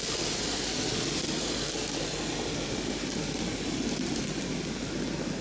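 N-gauge model train (Microace Seibu 4000 series) running on its track: a faint steady whirring hiss of the motor and wheels, with a few light clicks now and then.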